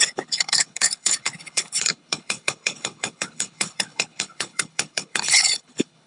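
Hand hammer striking a small piece of rusty steel on a steel block anvil: a fast, even run of light metallic clinks, about five a second, that stops about a second before the end.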